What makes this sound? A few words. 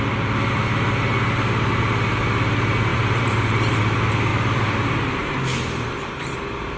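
excavator engine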